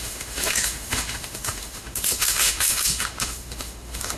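Foil wrapper of a Donruss Optic trading-card pack crinkling and crackling as it is handled and torn open. The sharp crackles come in a dense cluster one and a half to two and a half seconds in, with a few more near the end.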